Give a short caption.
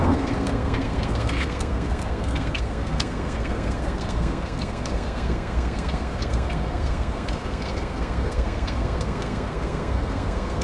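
Wood fire crackling in a small metal stove: irregular sharp snaps over a steady hiss.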